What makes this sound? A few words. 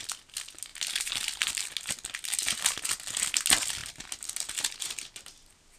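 booster pack wrapper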